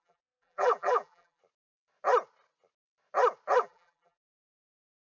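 Dog barking in short separate barks: a quick pair about half a second in, a single bark a second later, then another quick pair.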